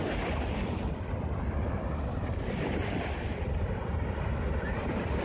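Sea waves washing onto the beach in swells, the loudest near the end, with wind rumbling on the microphone.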